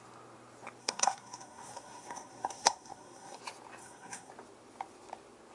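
A faceplate being fitted and pressed onto an Elgato Stream Deck: a few light clicks and taps of the parts handled against each other, the sharpest about three seconds in.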